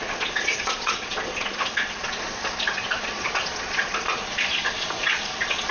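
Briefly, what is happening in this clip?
Hot oil sizzling and crackling as raw sweet potato slices are dropped in one at a time for deep-frying into chips.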